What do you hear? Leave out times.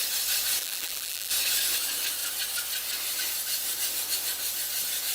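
Two wet 1,000-grit Norton waterstones rubbed face to face in circles, making a steady wet scraping. The stones are being lapped against each other to flatten them, grinding down the high spots to meet the low ones.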